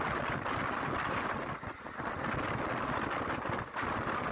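Wind buffeting the microphone at the door of a moving passenger train, over the running noise of the coach's wheels on the rails. It rises and falls in gusts.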